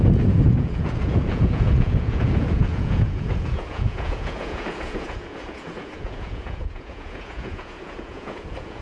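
Steam-hauled passenger train rolling along the rails, fading steadily as it pulls away.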